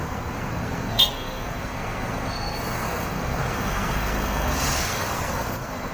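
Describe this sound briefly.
Road traffic at a busy junction.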